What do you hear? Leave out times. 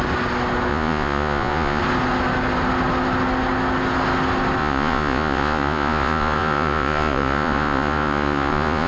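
Yamaha FZ6's inline-four engine running at high road speed, around 180 km/h, under heavy, steady wind rush on the microphone.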